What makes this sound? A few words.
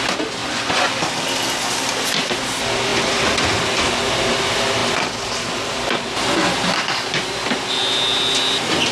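clatter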